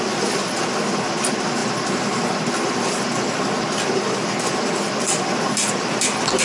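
Cow being milked by hand: a steady hiss of milk streams squirting into a pail, with a few sharper squirts about half a second apart in the second half.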